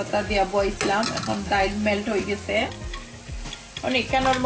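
Metal spoon stirring a liquid in a stainless steel pot, scraping the pot in repeated strokes with squeaky tones over a faint sizzle. The stirring eases off about three seconds in and picks up again near the end.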